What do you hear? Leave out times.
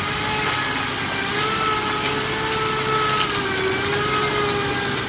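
Heavy truck's diesel engine running steadily as the truck works through river water and mud, its drone wavering slightly in pitch.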